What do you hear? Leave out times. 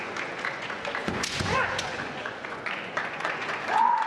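Kendo fencers' kiai.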